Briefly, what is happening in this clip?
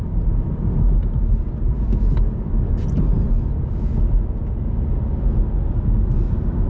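Inside the cabin of a 2007 Audi A3 Sportback: the 1.6 FSI four-cylinder engine running and tyres rumbling over a rough, patched road.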